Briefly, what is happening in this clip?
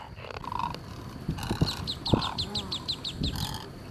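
Great egrets giving low, hoarse, grunting croaks.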